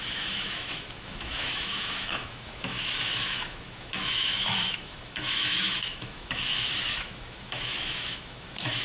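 Plastic squeegee rubbing over a wet plastic aquarium background film on the back glass of a tank, in repeated strokes about one a second. The squeegee is pushing trapped air bubbles and soapy water out from under the film.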